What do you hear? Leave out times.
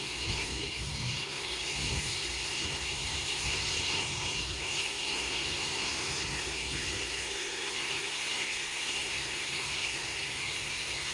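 Steady machinery noise: a continuous hiss with a high, unchanging whine, and uneven low rumbling underneath.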